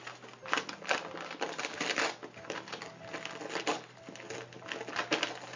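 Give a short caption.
A dog tearing and crinkling Christmas wrapping paper with its mouth: a dense, irregular crackling and ripping, with brief lulls.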